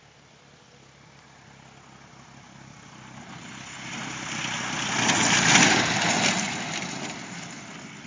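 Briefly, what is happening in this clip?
Cessna 172 single-engine propeller plane running at high power down a grass strip, plausibly on its takeoff roll.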